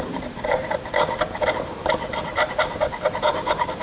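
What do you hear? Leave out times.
The flat chisel end of a Mokuba claw bar scraped over old painted wood in quick, short, repeated strokes, rasping as it chips off flaking paint.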